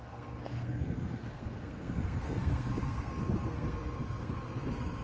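Several outdoor central air-conditioner condensing units running at once: condenser fans blowing and compressors giving a steady low hum.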